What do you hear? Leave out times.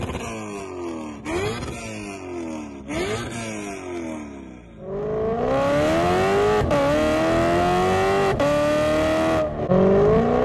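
Lexus GS F's 5.0-litre V8, breathing through Novel headers and exhaust, first blipped several times while standing, each rev rising and falling quickly.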